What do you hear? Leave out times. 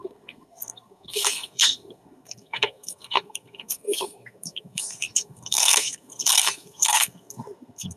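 Close-miked chewing and crunching of crisp snack food, irregular crackly bites.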